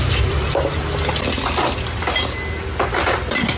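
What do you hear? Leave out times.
Tap water running into a metal pot as shredded vegetables are rubbed and washed by hand, over a steady low rumble.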